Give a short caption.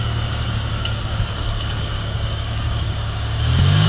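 Lifted Toyota Tacoma pickup's engine pulling at low revs as it crawls up steep slickrock.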